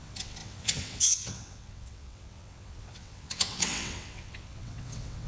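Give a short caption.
Small hand socket ratchet clicking in short runs, with sharp metal clinks of the wrench and socket, as bolts are run down on a Honda Z50's cylinder head.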